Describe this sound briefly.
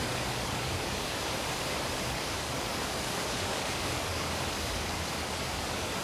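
Steady wash of ocean surf.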